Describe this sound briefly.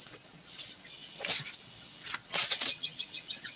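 Dodos, a chisel on a long pole, striking and cutting into oil palm frond bases.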